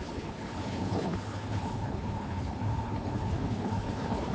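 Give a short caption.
Passenger train running at speed, heard at an open carriage window: the wheels click over the rail joints over a steady rush of rolling noise and wind.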